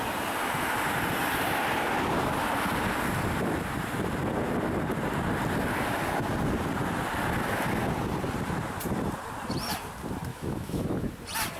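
Steady wind buffeting the microphone, turning gustier and choppier near the end, with a couple of short clicks.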